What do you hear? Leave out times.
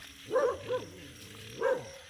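A chorus of frogs calling after rain, many short croaking calls repeated in clusters, over a steady high trilling of insects.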